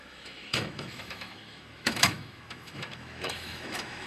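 A few sharp knocks and clicks on the VW Kombi's door panel, the loudest about two seconds in, over a low steady hum.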